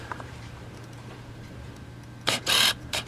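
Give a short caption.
Short handling noises: rubbing, scraping and clicking.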